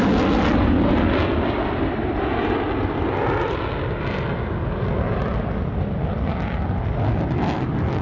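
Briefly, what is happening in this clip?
F-35A Lightning II fighter jet's engine noise as it flies a hard-banking demonstration pass.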